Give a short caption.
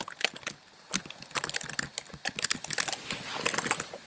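Computer keyboard being mashed at random.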